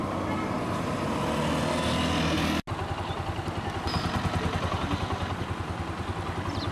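Small motorcycle engine running, growing louder as it comes closer. After a sudden cut about two and a half seconds in, it runs on with a quick, even putter.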